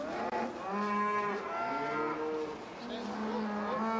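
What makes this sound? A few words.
cattle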